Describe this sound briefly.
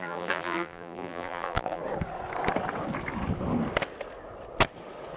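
Skateboard wheels rolling on concrete, with several sharp wooden clacks from the board popping and landing.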